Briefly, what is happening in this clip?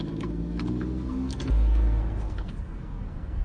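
A motor vehicle's engine running nearby, with a low rumble.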